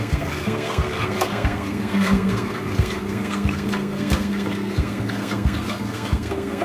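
A fork stirring a thick cream cheese and passion fruit mixture in a plastic mixing bowl, giving off faint, irregular clicks and scrapes against the bowl.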